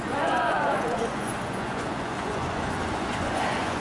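Voices of a group of people talking as they walk along a city street, over steady street noise. One voice rises briefly about half a second in.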